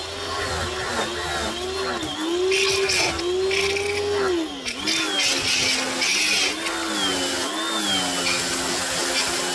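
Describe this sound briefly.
Pressure washer running, its pump motor humming steadily while the jet of water sprays the underside of a steel mower deck.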